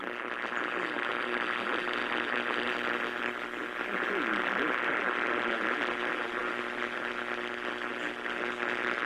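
AM radio static and hiss from a weather alert radio's speaker tuned to 1510 kHz, with a steady buzz of several low tones under it.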